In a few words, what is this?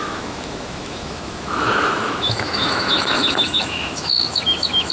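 bird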